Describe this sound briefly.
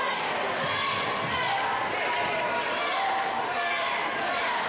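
Basketball bouncing on a hardwood gym floor during play, with many short impacts over a steady mix of voices from players and spectators, echoing in a large gym.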